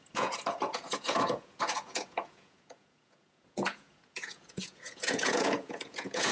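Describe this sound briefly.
Hands handling a board game box's contents: irregular clicks, taps and rustles of a plastic insert tray, cards and the cardboard box.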